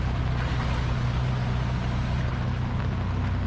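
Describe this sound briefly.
Floodwater sloshing and splashing as someone wades through it, over a steady low engine hum.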